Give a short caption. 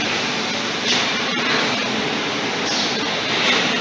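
Three-phase industrial vacuum cleaner running with a steady suction hiss as its floor nozzle picks up chips and spilled liquid, with a few brief louder rushes.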